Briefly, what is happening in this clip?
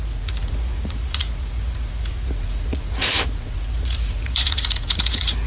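Computer keyboard keys clicking now and then.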